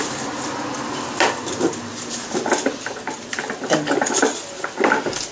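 Handling noises from a Numatic Henry vacuum cleaner that is switched off: a few sharp clicks and knocks and soft rustling as a paper dust bag is fitted into its plastic tub.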